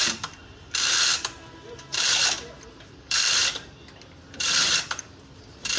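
Hand-operated chain hoist lowering an engine: the chain rattles and clicks through the hoist in short bursts of about half a second, a little more than one a second, one for each pull of the hand chain.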